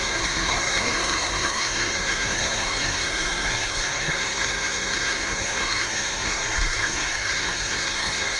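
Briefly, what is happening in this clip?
Electric motors and propellers of a small radio-controlled aircraft, heard through its onboard camera as it lifts off and climbs: a loud, steady whine made of several high tones over a rush of noise.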